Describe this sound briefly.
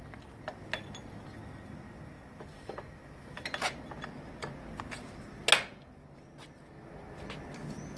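A few sharp metallic clicks while the front-wheel axle is handled.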